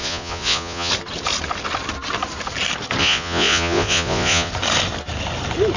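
Dry reed stalks rustling and crackling as they are handled, an irregular run of sharp snaps and rustles.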